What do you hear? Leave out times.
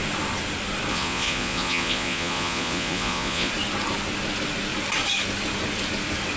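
Masoor dal pakoras sizzling steadily as they deep-fry in hot oil in a metal kadai. A steel spatula clinks and scrapes against the pan several times as they are turned.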